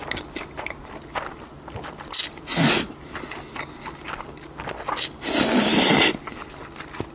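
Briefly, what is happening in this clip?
A man slurping bibim-myeon noodles.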